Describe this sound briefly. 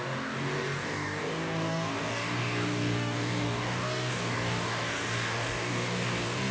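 Multi-engine modified pulling tractor running flat out during a pull, its engine note wavering in pitch and growing louder as it comes down the track.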